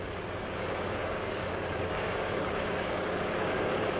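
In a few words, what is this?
tow tractor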